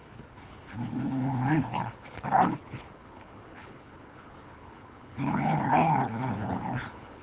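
Dogs growling as they wrestle in rough play. The growls come in two long bouts, one about half a second in and one past the middle, with short grumbles between them.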